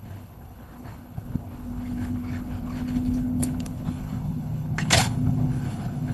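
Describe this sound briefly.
Glue stick rubbed back and forth over cardstock.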